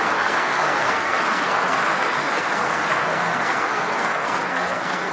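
Steady applause from a large audience in a big hall, easing off slightly near the end.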